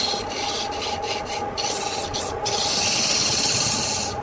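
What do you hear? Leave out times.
Hand-held turning tool cutting a spinning wooden vase blank on a homemade electric wood lathe: a steady rasping scrape, with the lathe motor's hum underneath.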